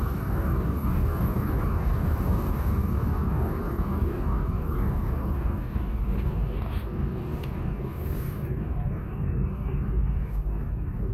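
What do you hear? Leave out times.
Road noise inside a moving car's cabin: a steady low rumble of engine and tyres on the road.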